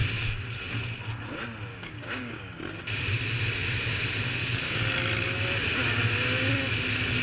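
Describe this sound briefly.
ATV engines revving up and down, their pitch rising and falling again and again over a steady low drone.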